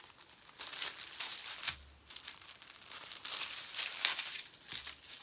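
Packaging crinkling and rustling as it is handled and unwrapped, in two stretches, with a few sharp crackles.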